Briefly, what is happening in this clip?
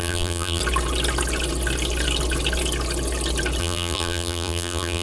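Aquarium water trickling steadily, with a steady low hum beneath it and a few faint ticks.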